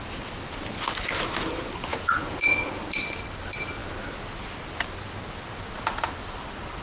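Paintbrush being rinsed and knocked against a hard water pot: a quick run of small clicks and rattles, then three ringing taps about half a second apart. Near the end there are a few faint clicks as the brush touches the paint pans.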